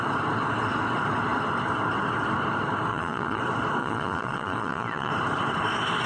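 A trolley-wire de-icing truck running steadily with its poles on the overhead wires: an even engine and machinery noise, growing a little louder near the end.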